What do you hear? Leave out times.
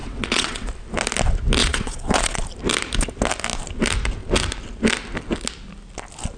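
Raw basmati rice grains being chewed right at a clip-on microphone.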